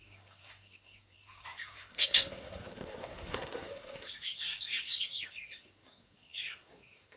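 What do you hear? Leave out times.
Budgerigars chirping and chattering in short, high bursts.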